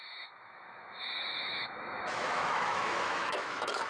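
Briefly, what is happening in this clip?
Aerosol can of penetrating lubricant hissing in sprays onto rusty exhaust studs and bolts, with a few sharp clicks from the can and nozzle.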